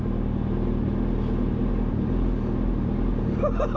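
Suzuki Hayabusa inline-four motorcycle engine swapped into a Japanese kei mini truck, running steadily, heard from inside the cab.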